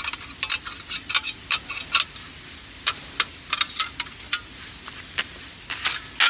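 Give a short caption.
Metal camp gear being handled.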